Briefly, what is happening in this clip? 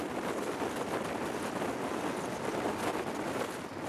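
Steady rush of wind over a microphone held out of the window of a moving High Speed Train carriage, mixed with the train's running noise on the track.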